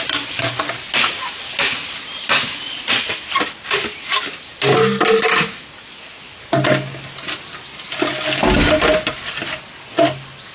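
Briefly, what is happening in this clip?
Machete chopping and cutting bamboo: a run of sharp, irregular knocks and clicks, with a few heavier thumps.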